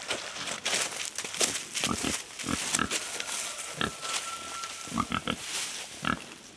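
Dry straw and leaf litter crackling and rustling as an armful of straw is carried and tossed into a pig pen, with pigs grunting several times.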